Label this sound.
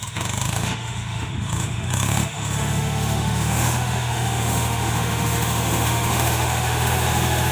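tractor engine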